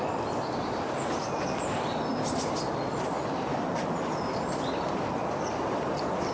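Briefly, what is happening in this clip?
Small woodland birds calling and singing, many short high chirps scattered throughout, over a steady background rush of noise.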